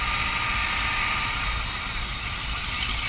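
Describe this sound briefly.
Heavy trucks moving past in slow, jammed road traffic.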